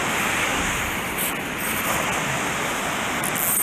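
Steady rushing of water pouring over a dam spillway, an even whoosh with no break. Shortly before the end a brief, higher scratchy rustle rises over it.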